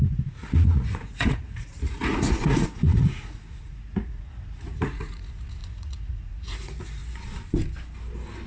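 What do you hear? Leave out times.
Pages of a bound sketchbook turned and pressed flat by hand: paper rustling and flapping with soft thumps of the book being handled.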